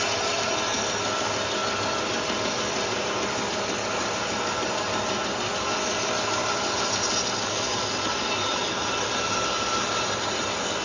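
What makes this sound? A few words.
bandsaw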